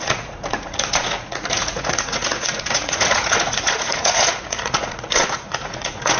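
Plastic packet crinkling and crackling in quick, irregular clicks as it is pulled open and handled, busiest around the middle.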